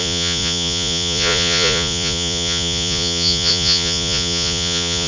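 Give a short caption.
Night insect chorus.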